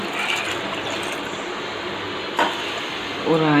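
Water poured into a pressure cooker pot onto a bed of green gram, a faint, even pour, with a single sharp knock about two and a half seconds in.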